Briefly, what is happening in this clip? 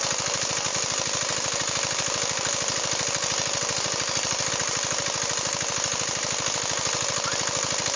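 Water pump engine running steadily, with fast, even firing pulses and no change in speed.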